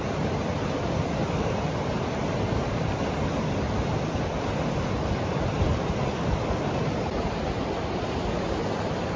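Fast-flowing mountain river rushing: a steady, dense, even sound of running water.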